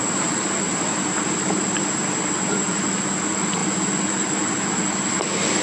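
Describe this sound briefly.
Steady high-pitched drone of insects in forest, with a few sharp clicks scattered through it.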